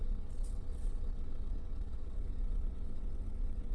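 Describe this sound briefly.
LiAZ-5292.60 city bus heard from inside the passenger cabin: the diesel engine and drivetrain whine with a wavering pitch that falls as the bus slows.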